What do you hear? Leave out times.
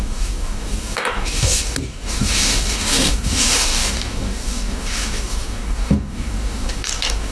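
Hand carving of a woodblock: a small carving tool cutting and scraping the wood.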